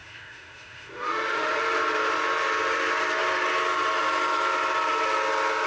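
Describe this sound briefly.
Whistle of QJ 6988, a Chinese-built QJ-class 2-10-2 steam locomotive, sounding a chord in long blasts: long, long, short, long, the grade-crossing signal. After a short pause comes one more long, louder blast with a deeper note, with steam hiss under it.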